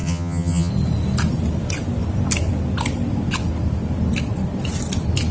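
A person chewing a mouthful of food close to the microphone, with irregular sharp wet mouth clicks, over a steady low background rumble.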